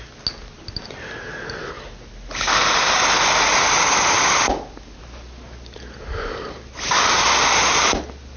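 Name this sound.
mouth atomizer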